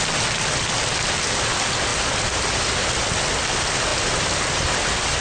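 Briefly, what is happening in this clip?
Steady heavy rain: a dense, even hiss of falling rain with the occasional sharper drop tick.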